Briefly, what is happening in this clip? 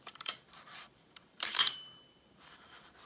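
Nikon F film SLR's mechanism clicking and clacking in several separate bursts.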